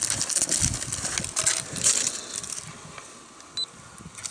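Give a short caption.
Close handling noise of a cardboard model plane being worked on by hand.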